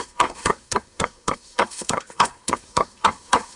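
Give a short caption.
A steel cleaver chopping rapidly and steadily onto a thick wooden tree-trunk chopping block, mincing meat.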